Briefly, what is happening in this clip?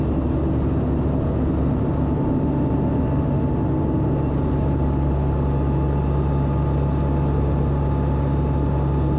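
Heavy truck engine droning steadily at a constant cruising speed, with tyre and road noise underneath.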